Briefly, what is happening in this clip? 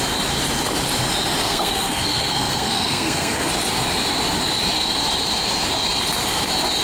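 Steady, high-pitched chirring of forest insects, a continuous drone that swells and eases in strength.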